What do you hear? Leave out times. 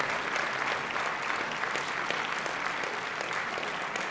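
Audience applauding.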